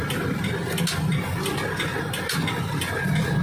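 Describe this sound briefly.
Steady low rumble of a car's engine and tyres heard from inside the moving cabin, with a few faint scattered clicks.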